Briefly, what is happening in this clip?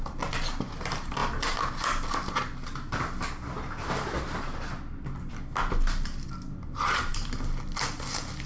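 Hockey card pack wrappers being torn open and crinkled by hand, in irregular crackly bursts with small clicks and handling noises between them.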